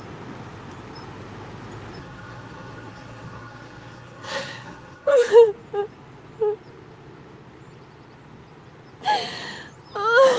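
A woman crying: after about four seconds of near quiet, breathy sobs and gasps with short wavering whimpers come in bursts, growing louder with rising, quavering cries near the end.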